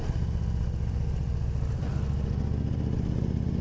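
Victory touring motorcycle's V-twin engine running under way while riding, a steady low engine note with no break.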